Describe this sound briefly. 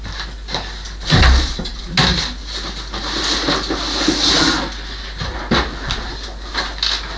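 Household things being handled around a wooden wardrobe.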